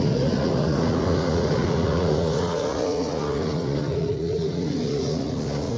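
Open-wheel dirt-track race car engines running hard on the oval, passing close by, their pitch rising and falling as they go through the corners.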